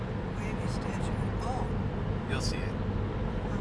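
Steady road and engine rumble inside a car cabin at highway speed, with tyres running on freshly laid pavement.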